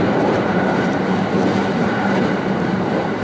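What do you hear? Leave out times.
Marine Liner electric train running at speed over the Seto-Ohashi Bridge's steel truss deck, heard from the front cab: a steady rumble of wheels on rail with a constant low hum and a scatter of clacks.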